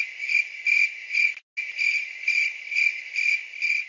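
A cricket chirping in a steady high rhythm, about two chirps a second, with a brief break a little under one and a half seconds in. It fades out at the end.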